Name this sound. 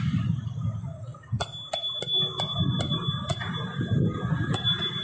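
bicycle bell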